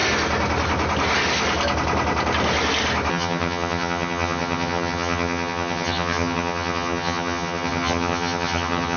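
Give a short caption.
Sailboat's sail flapping and cracking as it luffs with the bow dead into the wind.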